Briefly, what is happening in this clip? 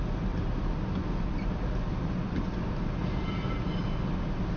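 Road and traffic noise on a wet city street, heard from inside a moving car: a steady low rumble of tyres and engines.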